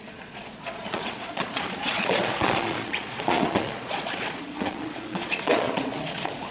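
Spectators shouting and cheering at a jiu-jitsu match, with sharp claps and smacks throughout. It swells about a second in, and the loudest sharp crack comes near the end.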